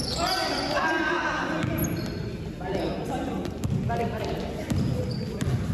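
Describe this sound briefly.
Basketball bouncing and players' sneakers on an indoor court floor during a game, with scattered sharp impacts, in a large echoing gym.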